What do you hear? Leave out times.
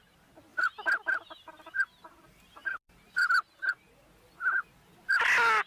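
Northern pintail ducks calling: runs of short, high whistled notes, with raspier calls between them.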